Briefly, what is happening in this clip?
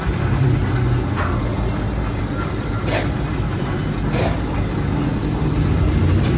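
Steady low mechanical rumble of a bakery's conveyor bread oven running.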